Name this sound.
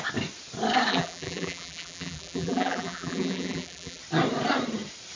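dog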